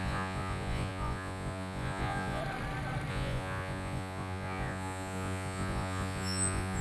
Zhonghua Rd., Pingtung City - Walking through the market
Walking in the traditional market